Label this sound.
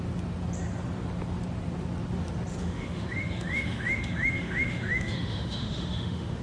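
bird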